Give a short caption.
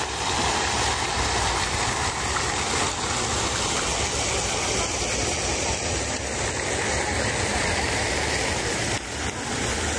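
Steady rushing spray of a fountain's many jets falling into its round basin, with a low rumble underneath.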